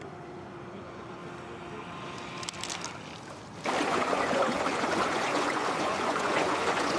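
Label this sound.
river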